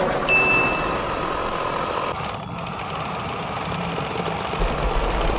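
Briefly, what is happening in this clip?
Small electric motor of a homemade miniature flour mill running steadily, with grain rustling as it is scooped.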